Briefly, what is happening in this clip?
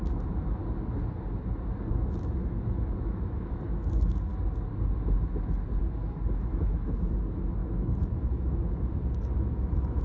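Steady road noise inside a moving car: a low rumble of tyres and engine at freeway speed, with faint light ticking over it.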